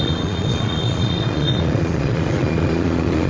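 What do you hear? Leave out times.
Steady city street traffic: motorbikes and cars running past with a continuous engine and tyre drone.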